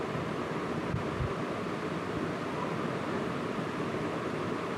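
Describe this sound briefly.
Steady background hiss of an open microphone, with a faint hum near 1 kHz and several soft, short low knocks scattered through.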